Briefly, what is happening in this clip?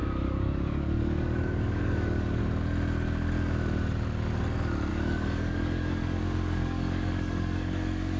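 Yamaha TT-R125 dirt bike's single-cylinder four-stroke engine running steadily under way on a dirt track, heard up close from the rider's seat.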